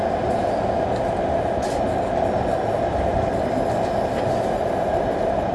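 Steady airflow rush of a Quick 861DW hot air rework station blowing on the circuit board to heat its solder and flux. It drops out for an instant just after the start.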